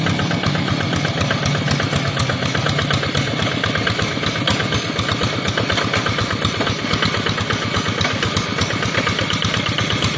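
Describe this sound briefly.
Two-wheel hand tractor's engine running steadily, a rapid even firing beat with no pauses.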